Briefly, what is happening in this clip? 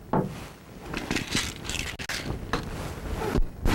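Objects being taken out of a briefcase and set down on a small table.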